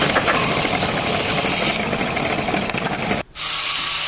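Band saw blade cutting through a curved teak board: a steady, hissing rasp. About three and a half seconds in it cuts off abruptly, and a quieter steady hum follows.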